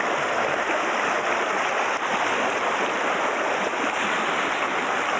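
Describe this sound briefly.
River water rushing over shallow stony rapids around a bamboo raft, a steady loud rush.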